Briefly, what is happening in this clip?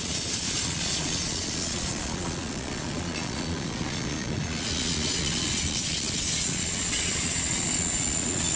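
Freight cars rolling past on a curve: steel wheels rumbling on the rail.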